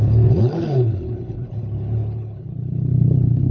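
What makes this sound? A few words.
motorcycle exhaust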